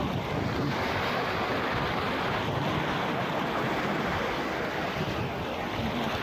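Steady wind buffeting the microphone, with choppy lake water washing against the rocky shore.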